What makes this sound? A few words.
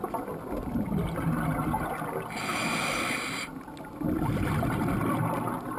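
scuba regulator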